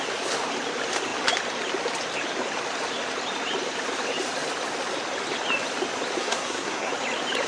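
Steady rush of running water, like a stream, with a few faint short chirps and clicks over it.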